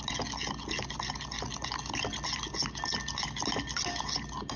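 A metal spoon stirring an oil-based vinaigrette in a white ceramic bowl: quick, irregular clinks and scrapes of the spoon against the bowl, with the wet sound of the stirred dressing.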